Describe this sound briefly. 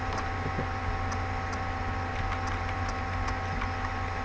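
Steady electrical hum and hiss on a desktop recording microphone, with a few faint computer mouse clicks.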